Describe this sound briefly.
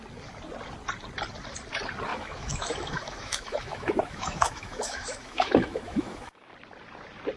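Kayak paddle strokes: irregular splashes and drips as the blades dip and lift out of the water, over a steady wash of water along the hull.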